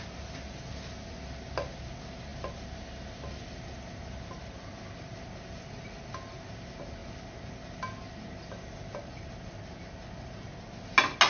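A slotted spatula scraping and tapping in a nonstick frying pan as deep-fried onions are lifted out and tipped onto paper towel, with light scattered clicks over a faint steady hum. Near the end there are two sharp knocks in quick succession, as the pan is set back down on the gas stove's grate.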